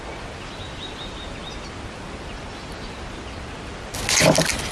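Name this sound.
onion peeling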